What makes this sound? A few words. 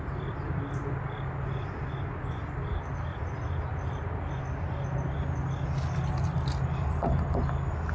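insects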